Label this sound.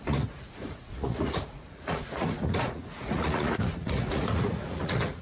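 bedding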